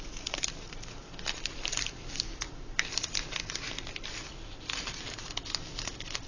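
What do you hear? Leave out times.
A small plastic zip-lock bag of diamond-painting drills being handled, its plastic crinkling and crackling in irregular bursts.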